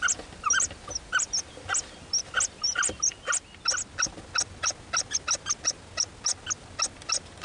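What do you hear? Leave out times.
Hoopoe chicks calling in the nest box.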